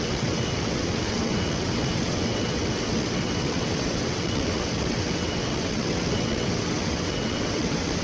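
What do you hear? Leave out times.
Steady rushing noise that never changes, with a faint high chirp near 3 kHz repeating at short intervals throughout.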